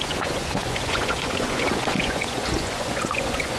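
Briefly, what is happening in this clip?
A thin flow of water over a low waterfall trickling and dripping into a rock pool: many small irregular splashes and drips over a faint steady hiss.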